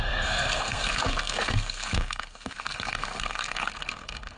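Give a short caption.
A liquid-nitrogen bottle bomb bursts underwater in a 55-gallon water barrel with one loud bang.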